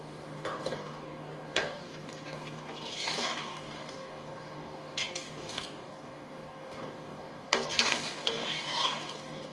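A steel ladle clinking against stainless-steel pots as boiled mutton pieces are lifted out of the broth and dropped into an empty pot, with splashing and dripping broth. A few separate clinks, and two longer spells of splashing about two and a half and seven and a half seconds in, over a steady low hum.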